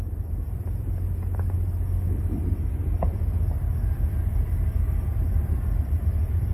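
Steady low rumble of a distant train, with a few faint sharp pops of distant fireworks, the loudest near the end.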